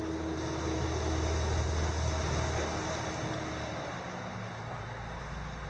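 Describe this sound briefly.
A Boston terrier and a bulldog playing chase.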